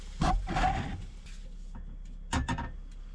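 Two short bouts of knocking and scraping, about half a second in and again near two and a half seconds in, as cookware and kitchen utensils are handled. A steady low hum runs underneath.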